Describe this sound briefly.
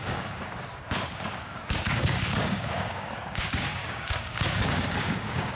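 Black-powder musket fire from re-enactors firing blanks: a ragged string of about ten shots at uneven spacing, some close together, with their echoes trailing off.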